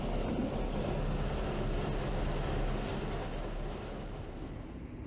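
A train running on the rails: a loud, steady rumble with a low hum beneath it, easing slightly near the end.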